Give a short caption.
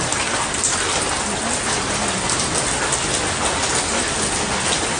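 Steady rain falling, a dense even hiss with many small drop ticks.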